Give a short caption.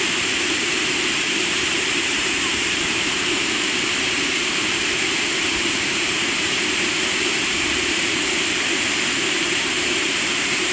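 Steady rush of a waterfall, an even noise with no breaks.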